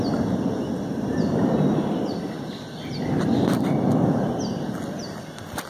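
Low rumbling from distant erupting volcanic fissures, swelling and fading twice. A bird chirps repeatedly over it in short falling notes.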